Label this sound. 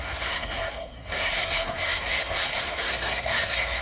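reel mower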